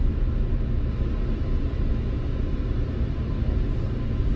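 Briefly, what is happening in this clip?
Steady low rumble inside a Metrolink commuter train coach as the train rolls slowly into a station and comes nearly to a stop.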